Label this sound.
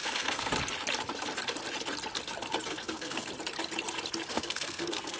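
pouring water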